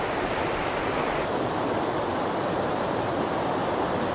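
A river's water rushing steadily.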